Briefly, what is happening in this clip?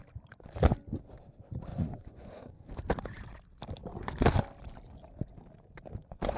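Churning water and bubbles heard through a camera held underwater by a person going down a natural river waterslide.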